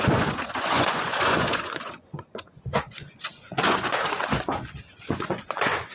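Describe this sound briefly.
Plastic bag rustling and crinkling as spiky kamansi (breadnut) fruits are packed into it.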